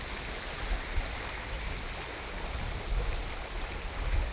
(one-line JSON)
{"title": "Guanxi Township, Hsinchu County - The sound of water", "date": "2013-12-22 13:28:00", "description": "The sound of water, Binaural recording, Zoom H6+ Soundman OKM II", "latitude": "24.79", "longitude": "121.18", "altitude": "131", "timezone": "Asia/Taipei"}